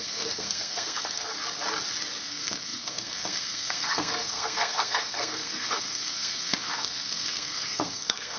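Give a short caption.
Risotto rice frying in oil in a pan, sizzling steadily while it is stirred with irregular scraping.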